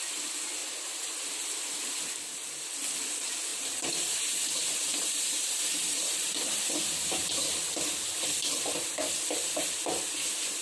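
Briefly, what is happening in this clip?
Chopped onions and tomatoes sizzling in oil in a metal kadai, with a spoon stirring and scraping against the pan. The sizzle is steady. The spoon's clicking strokes come in spells.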